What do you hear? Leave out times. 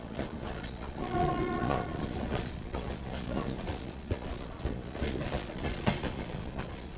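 Wheels of a moving passenger train clattering over rail joints and points, with steady running rumble and wind noise at the open side of the coach.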